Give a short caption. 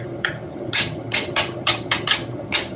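Pet budgerigar chirping in short high calls.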